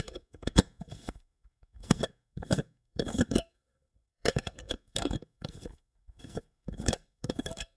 20180428 Opening and closing a small, metal coffee canister
can, canister, container, Foley, handling-noise, metal, metallic, onesoundperday2018, tin